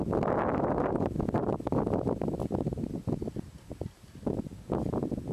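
Wind buffeting the camera's microphone in two long gusts, with a brief lull a little past the middle.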